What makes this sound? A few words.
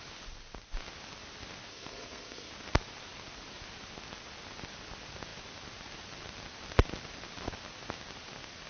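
film soundtrack noise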